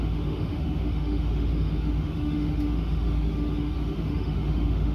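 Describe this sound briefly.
Boeing 777-300 airliner heard from inside the cabin: a steady, loud low rumble with a constant hum running through it.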